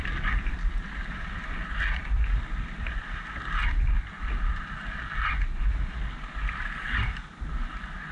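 Kayak paddle strokes on open water, a short splash about every second and three-quarters, six in all, over a steady low rumble.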